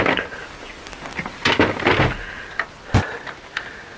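Scattered light clicks and knocks of handling as a battery is set back into its plastic battery box, with one sharper knock about three seconds in.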